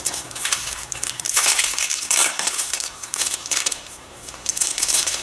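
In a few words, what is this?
paper packaging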